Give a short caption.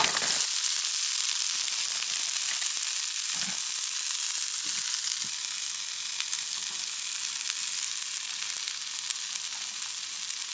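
Frozen diced potatoes and sliced onion sizzling in hot oil in a nonstick frying pan.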